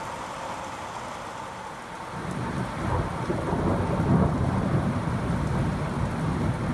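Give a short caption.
Heavy rain pouring steadily onto roofs and garden foliage.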